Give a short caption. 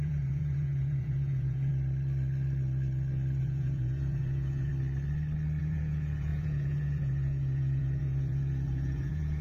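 Ferrari F355's V8 engine running at a steady fast idle.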